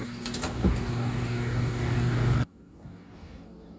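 Microwave oven running with a steady hum, with a few clicks near the start, heating honey to melt it; the hum cuts off suddenly after about two and a half seconds.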